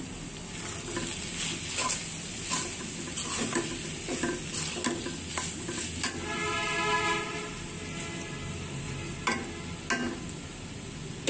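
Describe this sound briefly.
Flat metal spatula stirring and scraping cabbage and prawns in a metal karahi over a steady sizzle, with repeated clicks and knocks of the spatula on the pan.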